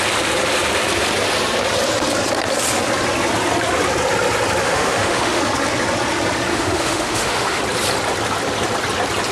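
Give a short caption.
Water from the spouts of a stone fountain splashing steadily into its trough and running off along a channel.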